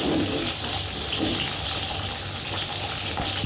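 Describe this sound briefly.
Red chilies, shallots and garlic frying in hot oil in a wok.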